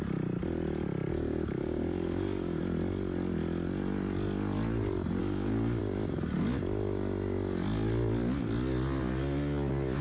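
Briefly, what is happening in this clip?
KTM 250 dirt bike engine running hard as the bike is ridden, its pitch repeatedly rising and falling as the throttle is opened and closed.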